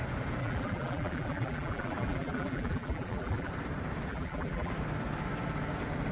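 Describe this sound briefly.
CAT diesel engine of a McCloskey S190 tracked rinser screener running steadily.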